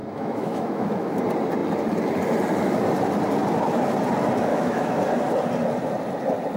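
Gauge 1 model goods wagons rolling past close by, a steady rumble of metal wheels on the rails that cuts off suddenly near the end.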